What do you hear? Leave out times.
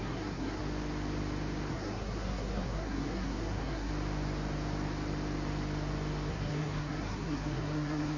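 Steady electrical hum with an even hiss; no chopping strokes stand out.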